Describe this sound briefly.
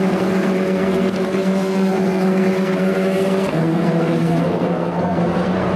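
Formula Regional single-seater race car engines running at high revs. Steady engine notes shift in pitch several times, and rising revs come over them as cars accelerate.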